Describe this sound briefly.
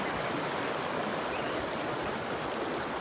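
Shallow, rocky river running fast over stones: a steady rush of flowing water.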